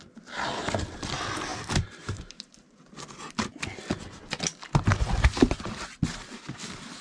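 Packing tape on a cardboard box being slit open with a small blade, a scratchy rasp lasting a second or so, followed by the cardboard flaps being pulled open with rustling and a run of knocks and taps, loudest about halfway through.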